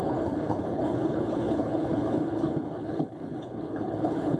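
Fishing boat's engine running steadily, with a short knock a little after three seconds in.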